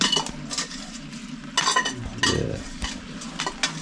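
Zirvak, the frying meat, onion and carrot base of plov, sizzling in a pot while a metal utensil stirs it, with several sharp scrapes and clinks against the pot.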